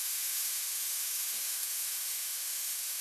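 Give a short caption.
Chicken pieces sizzling in a nonstick frying pan as they are stir-fried with a spatula: a steady, even frying hiss.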